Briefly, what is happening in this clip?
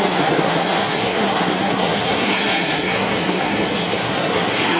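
Bombardier Global 5000 business jet's two rear-mounted Rolls-Royce BR710 turbofans running at taxi power: a steady jet roar with a faint whine.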